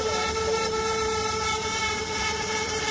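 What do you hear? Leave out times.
CNC router spindle whining steadily at high speed as its bit carves a relief pattern into a wooden panel, with a constant hiss over the whine.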